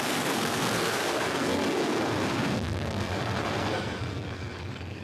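Dassault Rafale fighter's twin M88 turbofan engines at full power during a catapult launch from an aircraft carrier deck. A loud rushing roar that fades away over a few seconds as the jet climbs off.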